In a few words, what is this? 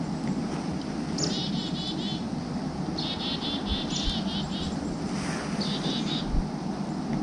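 bird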